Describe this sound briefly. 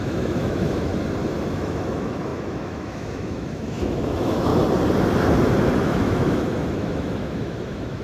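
Ocean surf breaking on a sandy beach, swelling and fading in slow surges as waves come in, with wind buffeting the microphone.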